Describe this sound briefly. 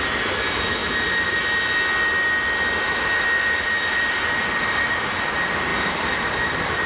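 Boeing 737-800 BBJ2's CFM56-7B turbofan engines running on the ground during an engine test run: a steady jet rush with a high, steady fan whine.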